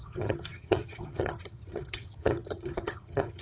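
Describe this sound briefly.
A person biting and chewing pieces of a broken terracotta clay pot: many sharp, brittle crunches.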